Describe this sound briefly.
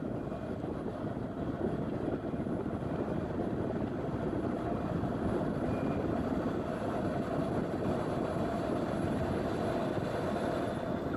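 Cat 140M2 motor grader's diesel engine running steadily under load while it pushes deep snow with a V plow.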